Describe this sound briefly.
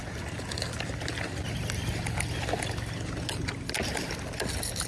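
Water lapping and trickling against a boat's hull.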